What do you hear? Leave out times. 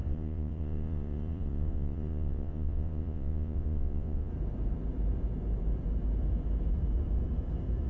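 Airbus A321 jet engines heard from inside the cabin over the wing during the takeoff roll.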